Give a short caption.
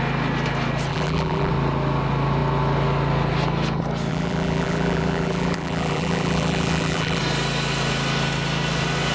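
Riding lawn tractor's small engine running steadily, close up from the seat, with a few brief knocks over its hum.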